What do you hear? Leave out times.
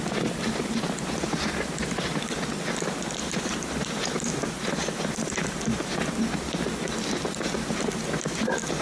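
Footsteps crunching through fresh snow at a steady walking pace.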